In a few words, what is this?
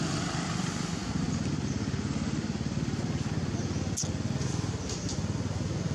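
traffic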